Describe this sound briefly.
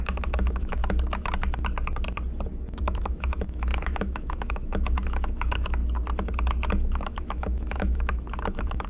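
Steady, continuous typing on a RK68 Plus mechanical keyboard fitted with lubed Gateron Yellow linear switches, XDA-profile keycaps and foam-dampened case: a rapid stream of muted keystroke clicks.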